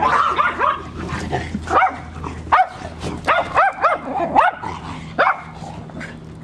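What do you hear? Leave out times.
Dogs barking in quick runs of short, sharp barks during rough play.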